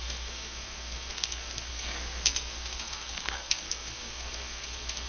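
Computer keyboard keys clicking in irregular keystrokes as a command is typed, over a steady low hum.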